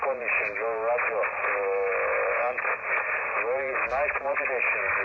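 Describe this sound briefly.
A distant amateur station's voice received in single-sideband on a Yaesu FT-817 shortwave transceiver: thin, band-limited talk over steady band noise, hard to make out.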